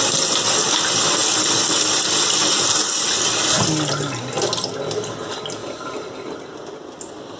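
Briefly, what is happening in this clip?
Kitchen tap running onto chopped chicory in a plastic sieve, the water splashing into a stainless steel sink.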